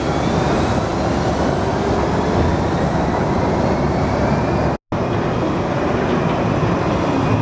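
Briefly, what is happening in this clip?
Miami Metrorail Budd rapid transit car running, with a whine that rises in pitch as it picks up speed.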